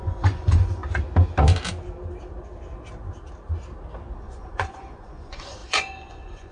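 Wooden blocks and a cordless circular saw being handled on a timber bench, with the saw not running: a quick run of knocks and clatters in the first two seconds, then a few scattered taps, the sharpest a click with a brief ring near the end.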